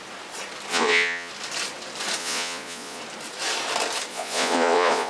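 Plastic coating bag crinkling and rustling in irregular bursts as it is handled and shaken, the Shake 'n Bake coating step for pork chops. A single sudden, sharp, loud sound about a second in is the loudest moment.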